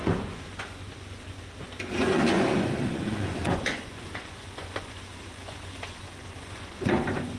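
A ceramic baking dish and metal oven rack being handled: sharp clunks just after the start, about three and a half seconds in and near the end, with a scraping rush lasting about a second, starting about one and a half seconds in, over a low steady hum.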